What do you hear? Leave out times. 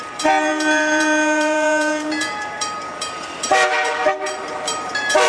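Ex-CN FP9A diesel locomotive sounding its air horn in five blasts.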